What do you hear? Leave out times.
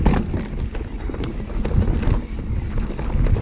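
Mountain bike riding down a dirt singletrack: tyres rolling over the trail with rattle and sharp clacks from the bike over bumps now and then, under steady wind rumble on the microphone.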